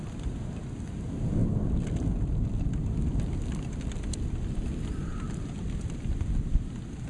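Heavy rain pouring with a roll of thunder that swells about one and a half seconds in and rumbles on, and a sharp tap near the end.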